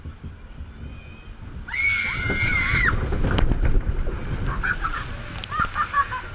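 Water flume ride boat plunging into its water channel: a rider's high scream, held about a second, starts about one and a half seconds in as the boat drops. Then comes a loud rush of splashing, sloshing water, followed by short excited cries.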